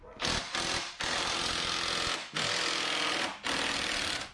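Cordless impact wrench hammering on a bolt in about five bursts: a short one, then longer runs of about a second each with brief pauses between. It is undoing the nylon-insert lock nuts that hold a truck's rear number-plate bracket.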